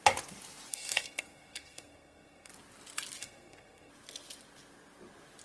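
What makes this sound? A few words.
spatula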